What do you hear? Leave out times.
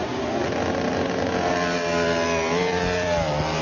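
MotoGP racing motorcycle engines revving, several pitches rising and falling.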